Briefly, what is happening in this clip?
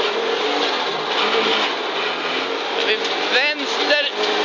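In-cabin sound of a 1983 Audi Quattro Group B rally car's turbocharged five-cylinder engine at racing speed on a snowy stage. The engine note climbs and drops with throttle and gear changes.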